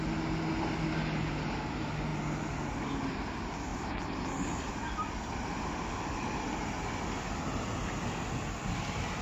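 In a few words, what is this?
truck engine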